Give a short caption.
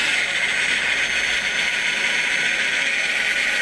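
Radio-controlled scale model of a Cat 966 wheel loader working: a steady mechanical whir that swells and eases a little as it moves and digs.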